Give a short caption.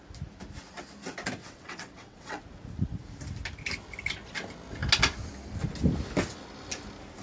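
Dog rummaging in a stack of split firewood: irregular knocks and clatter of wood pieces.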